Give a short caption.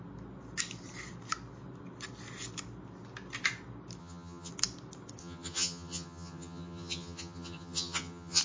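Small hard plastic toy pieces clicking and tapping as a toy refrigerator set and its toy food are handled.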